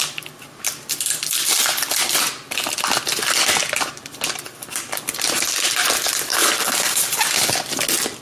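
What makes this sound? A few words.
foil wrapper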